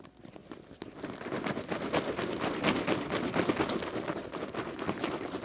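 Raffle ticket stubs being shaken in a clear plastic bag, making a dense crackling rustle of paper and plastic. It builds up about a second in and keeps going.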